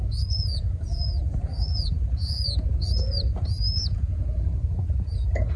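A baby pigeon (squab) giving high, thin begging peeps, about two a second, each rising and falling in pitch; they stop about four seconds in and one more comes near the end. A hungry, orphaned squab begging for food.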